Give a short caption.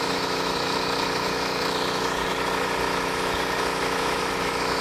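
Corded electric demolition hammer breaking up a concrete and brick wall top, running steadily.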